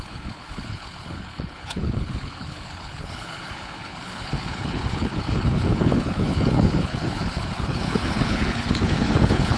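John Deere 6630 tractor's six-cylinder diesel engine running under load as it pulls a reversible plough through the soil. It grows louder from about halfway through as the tractor comes closer.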